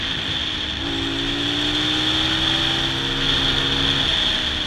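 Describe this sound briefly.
Kawasaki KLX 125's single-cylinder four-stroke engine under way.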